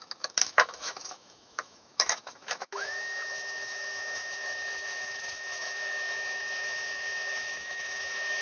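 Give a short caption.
Workshop tool handling: scattered clicks and knocks of parts and a screwdriver.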